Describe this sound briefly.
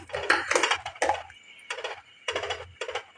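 Steel ladle stirring broth in a steel saucepan, a string of light, irregular scrapes and taps against the pot.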